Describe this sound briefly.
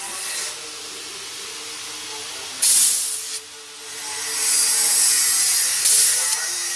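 Compressed air blown through a refrigerator evaporator's channels to flush out trapped water and oil: five sudden loud blasts of hiss as the held-back air is let go, each fading into a steadier hiss.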